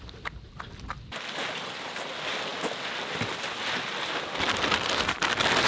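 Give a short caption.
Rain falling on a woven plastic tarp as an even hiss.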